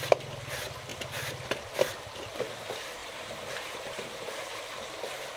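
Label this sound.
frying food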